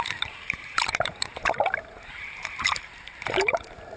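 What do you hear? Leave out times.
Muffled underwater sound picked up by a GoPro in its sealed housing: a low water hiss broken by irregular sharp clicks and knocks.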